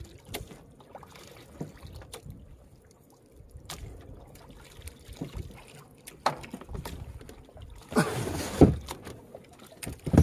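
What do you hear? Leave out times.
Handline fishing from a small outrigger boat: scattered knocks and thumps on the hull as the line is handled.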